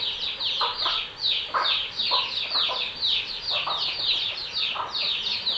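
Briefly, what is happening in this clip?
Chicks peeping continuously, a rapid stream of short, high, falling peeps, with a mother hen clucking at intervals beneath them.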